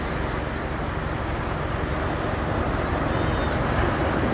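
Ocean surf breaking and washing over a rocky shore: a steady rush that grows a little louder toward the end.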